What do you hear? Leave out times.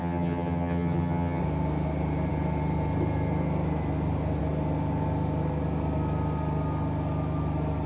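Two front-loading washing machines, an AEG L88840 Öko-Lavamat and a Whirlpool FSCR70420, running on rinse and spin cycles.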